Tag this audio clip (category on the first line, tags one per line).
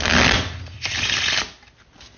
Sound effects > Human sounds and actions
playing-cards
cards
card-shuffle